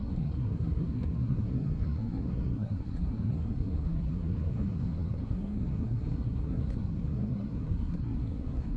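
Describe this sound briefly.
Steady low rumble of an Airbus A330-300 heard from inside the passenger cabin, the drone of its engines and airflow.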